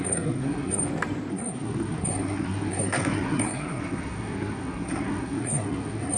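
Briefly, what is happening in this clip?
Electric dough sheeter running: its motor and conveyor belts make a steady hum as dough is fed through the rollers.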